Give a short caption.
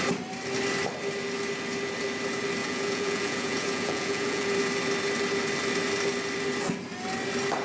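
Steady hum of a cricket bowling machine's motor-driven wheels.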